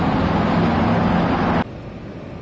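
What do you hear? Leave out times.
Street ambience of city traffic, a steady wash of road noise from passing vehicles, broken by two short drops to silence where clips are cut together.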